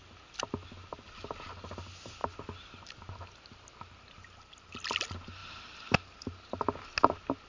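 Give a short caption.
Splashing and sloshing in shallow river water as a hooked chub is brought to hand.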